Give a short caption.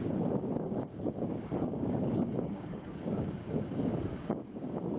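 Loud, uneven rushing noise of a car on the move, heard from inside the cabin: road and engine noise with wind on the microphone.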